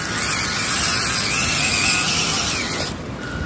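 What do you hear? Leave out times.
WPL C14 1:16 RC truck's electric motor and gearbox whining as it drives over wet leaves and mud, the pitch wavering with the throttle.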